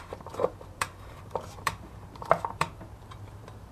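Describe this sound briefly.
Metal hand-tool work on a sandwich maker's hinge: scattered light clicks and taps of handling.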